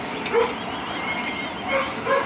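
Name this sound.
dog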